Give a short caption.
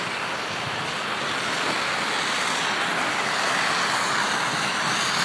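Steady rushing noise of skiing downhill: wind on the microphone and skis sliding over packed snow. It builds gradually.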